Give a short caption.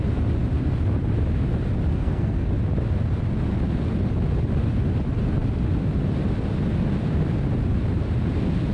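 Steady wind rumble on the microphone mixed with the road noise of a car driving at speed on a highway; an even, unbroken noise, heaviest in the low end.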